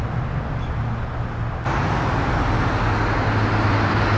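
Steady road traffic noise: a low rumble of passing cars with a constant low hum, becoming louder and brighter about two seconds in.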